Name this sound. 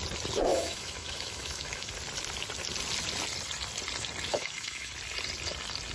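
cooking pot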